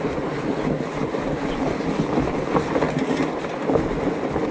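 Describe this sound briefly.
Fat bike riding along a trail: continuous rolling and rattling noise with wind on the microphone, broken by frequent short knocks and clatters.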